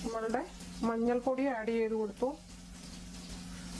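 Tomato and spice mixture sizzling faintly in oil in a kadai on a gas stove, under a steady low hum. A voice speaks through the first half or so.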